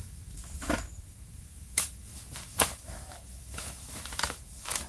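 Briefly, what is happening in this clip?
Digging tool cutting into leaf litter and soil around tree roots: about six sharp strikes and scrapes at uneven intervals.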